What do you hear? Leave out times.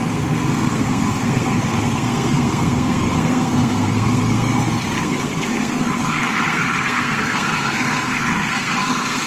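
Electric soy milk grinding machine running steadily, grinding soaked soybeans with water into soy milk.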